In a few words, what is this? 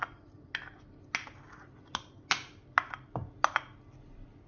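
spoon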